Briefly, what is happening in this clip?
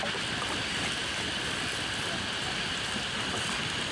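A steady hiss of background noise.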